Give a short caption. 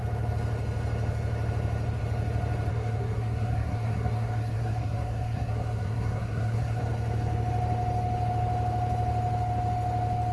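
An abra water taxi's diesel engine running steadily under way.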